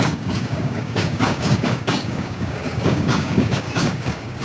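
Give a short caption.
Freight train of open-top wagons rolling past. Its wheels rumble steadily on the rails, with many irregular clacks as they pass over rail joints.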